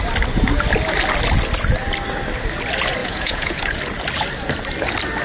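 Double-bladed kayak paddle dipping and splashing in lake water, with a few sharp clicks about three and four and a half seconds in.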